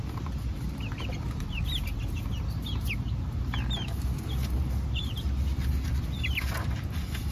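Backyard hens making soft high peeping calls: short chirps every second or so, over a low steady rumble.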